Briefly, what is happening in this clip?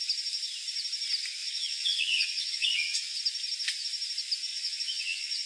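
Outdoor evening ambience: a steady, shrill insect chorus trilling without a break, with scattered short bird chirps and a few faint clicks.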